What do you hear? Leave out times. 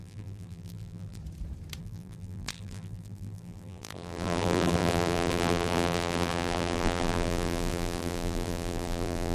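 Log fire crackling in a fireplace, with scattered sharp pops over a low rumble.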